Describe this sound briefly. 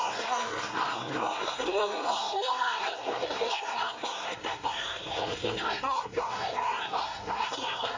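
A crowd of protesters shouting and talking over one another, many voices at once and loud.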